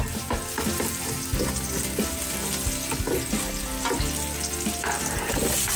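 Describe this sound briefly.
Garlic, ginger and onion sizzling as they sauté in a metal pan, with a spatula scraping and tapping against the pan as they are stirred.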